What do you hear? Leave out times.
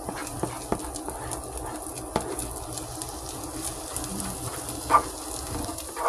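Spatula scraping, stirring and turning scrambled eggs in a nonstick frying pan over a light sizzle, with a few sharp taps of the spatula against the pan.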